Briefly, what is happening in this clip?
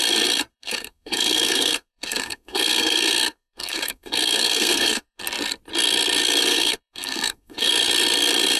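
Rotary telephone dial wound round and let spin back, over and over as a number is dialled: a string of short whirring, clicking runs of differing lengths, with brief silences between them.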